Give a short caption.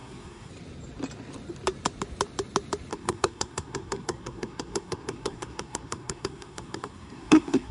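A few sharp taps as ground coffee is knocked out of a metal cup into a pour-over dripper.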